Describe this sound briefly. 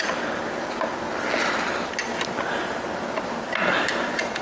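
Steel combination wrench clicking and clinking on a pressure tap plug and the transmission's cast case as the plug is threaded back into its port and tightened. The clicks come irregularly, and a few of them ring briefly.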